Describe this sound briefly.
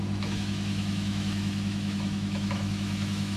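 Noodles and onions stir-frying in a steel wok: light sizzling with scattered scrapes and taps of a slotted spatula on the pan, over a steady low hum.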